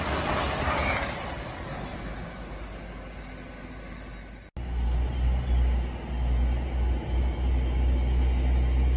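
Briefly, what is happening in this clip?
LNER Azuma high-speed train passing.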